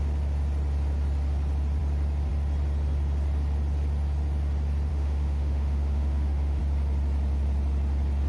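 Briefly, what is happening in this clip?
Sawmill machinery running steadily with a loud, unchanging low hum.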